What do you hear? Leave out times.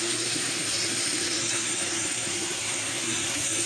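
OH-6D helicopter's turboshaft engine starting up: a high whine rising slowly in pitch over a steady low hum, as the main rotor begins to turn.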